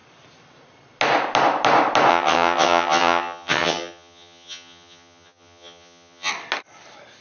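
Wooden mallet striking the end of a small wooden-handled tool set into a block of wood: about eight sharp knocks, roughly three a second, the last after a short pause. A brief scuff follows near the end.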